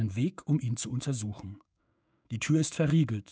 Produktion: Deutschlandradio Kultur/Norddeutscher Rundfunk 2009